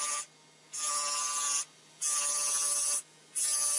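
A spinning abrasive wheel grinding a metal watch case pressed against it, in repeated passes of about a second each with brief pauses between them, during which only a low motor hum remains.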